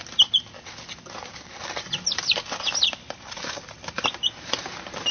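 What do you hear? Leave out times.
A flock of young Barred Rock chicks peeping.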